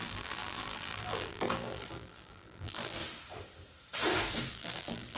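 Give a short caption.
Thin flour-batter crepe sizzling in a black wok while a steel spatula scrapes and knocks against the pan.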